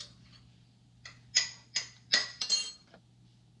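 A run of sharp clinks of glass and metal, about eight in all and closest together between one and three seconds in, several ringing briefly: a glass mason jar and a metal spoon knocking against a stainless steel pan as mushrooms are put into the jar.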